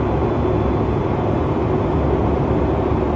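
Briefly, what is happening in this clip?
Steady cabin noise inside an Embraer E190 airliner in flight: airflow and its twin GE CF34 turbofan engines make an even, unchanging drone, heaviest in the low rumble, with a faint high whine on top.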